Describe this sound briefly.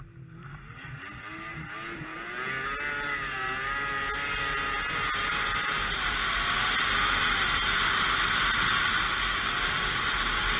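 2002 Yamaha SX Viper 700's three-cylinder two-stroke engine heard from the rider's seat, its pitch rising and falling with the throttle over a rush of wind and snow.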